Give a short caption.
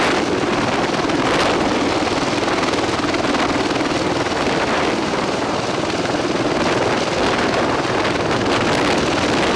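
MH-53 Pave Low heavy helicopter hovering close by: a loud, steady rush of twin turboshaft engines and main rotor, with rotor downwash gusting over the microphone.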